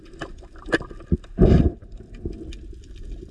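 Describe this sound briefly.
Underwater sound picked up by a camera in its waterproof housing as a diver swims: irregular sloshing and bubbling of water moving past, with sudden louder swirls.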